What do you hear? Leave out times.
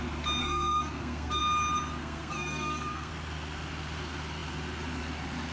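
Kubota mini excavator's diesel engine running steadily while it works.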